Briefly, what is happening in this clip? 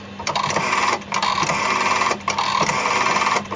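Rotary dial of a 1970s GPO 700-series telephone pulse-dialling a phone number, digit after digit. Each spring return of the dial gives a short mechanical whirr of pulses.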